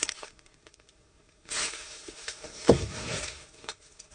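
Plastic wrap and paper rustling on a wrapped aerial firework shell as it is handled, in short bursts with pauses, and one dull thump about three seconds in.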